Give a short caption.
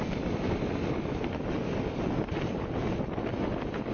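Beker Cross 150cc motorcycle engine running under way, mixed with steady wind noise buffeting the microphone.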